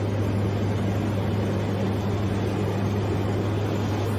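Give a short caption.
Supermarine Spitfire's piston aero engine running steadily in flight.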